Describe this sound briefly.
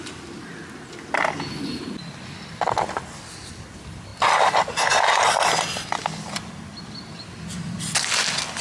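Bursts of rustling and crackling from the bare twigs of a wild rose bush as rose hips are picked.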